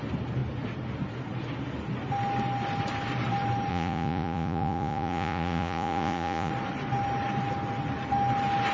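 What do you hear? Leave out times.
Tornado-force wind blowing hard over the microphone, a dense rushing rumble.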